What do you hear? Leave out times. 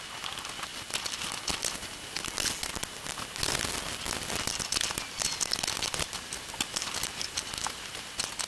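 Scattered small clicks, taps and light rustling of hands handling a model locomotive and its tiny parts while fitting new motor brushes and springs. The clicks come in irregular clusters with short quiet gaps between them.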